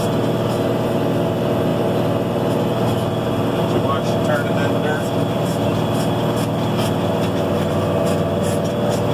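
Case 4890 four-wheel-drive tractor's six-cylinder diesel engine running steadily under load, pulling a disk chisel plow through corn stalks, heard from inside the cab.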